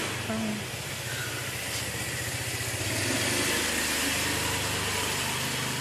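A steady, low engine hum over a wash of street noise, shifting slightly in pitch about halfway through.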